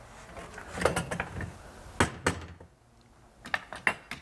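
A few light knocks and clinks as cut pieces of copper pipe are picked up and handled, two sharp ones a little after two seconds in and a quick cluster near the end.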